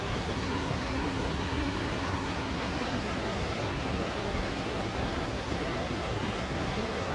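Zambezi River whitewater rushing over boulders at the Boiling Pot below Victoria Falls: a steady, loud rush of water with no break or change.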